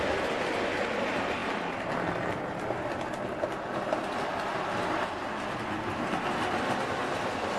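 Lionel O gauge Alco FA diesel pair running on three-rail track, its electric motor and gears humming steadily with the wheels rolling over the rails. Two light clicks come about three and a half seconds in as it passes close by.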